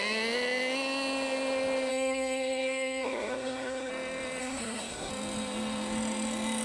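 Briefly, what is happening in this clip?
Engines of radio-controlled scale hydroplane model boats running at a steady high-pitched whine.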